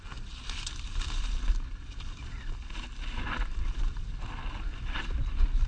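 Wind buffeting the microphone of a helmet-mounted action camera as a mountain bike descends a rough dirt trail at speed, a deep steady rumble with short knocks and rattles from the bike over bumps, the loudest one near the end.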